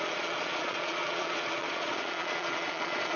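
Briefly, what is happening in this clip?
Old electric stand mixer with twin wire beaters creaming a bowl of butter.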